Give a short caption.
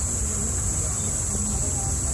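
A chorus of summer cicadas, a steady high-pitched shrill that never lets up, with faint voices and a low rumble underneath.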